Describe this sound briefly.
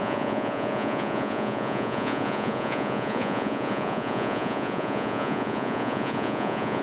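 Steady rumble and rattle of a moving vehicle, heard from on board.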